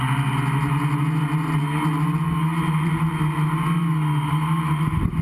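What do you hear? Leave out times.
Gaui 500X quadcopter's electric motors and propellers humming steadily in flight, heard from a camera mounted on the frame, the pitch wavering slightly as the throttle changes.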